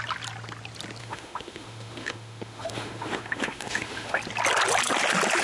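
A hooked bass splashing at the surface beside a boat hull: small scattered splashes at first, then a loud burst of thrashing splashes about five seconds in as it is pulled alongside.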